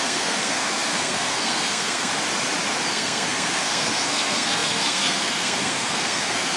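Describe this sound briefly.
Steady, even hiss.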